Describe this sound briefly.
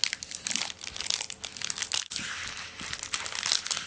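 Plastic chocolate wrapper crinkling and crackling as hands pull the outer sleeve off a Cadbury Dairy Milk Silk bar, in many quick, irregular crackles.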